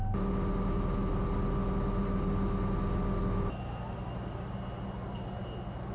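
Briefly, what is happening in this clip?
Tor-M2 air defence vehicle running: a steady low machine hum with steady whining tones on top.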